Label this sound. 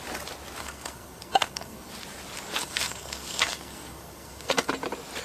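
camping gear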